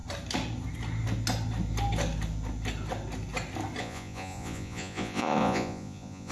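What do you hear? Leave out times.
Light metallic clicks and taps from a motorcycle engine's finned cylinder barrel being worked back and forth by hand down over the piston and onto the crankcase studs.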